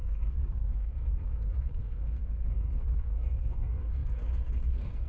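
Volkswagen Kombi van driving, a steady low rumble of engine and road noise.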